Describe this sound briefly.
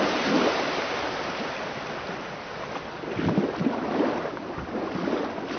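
Wind buffeting the microphone.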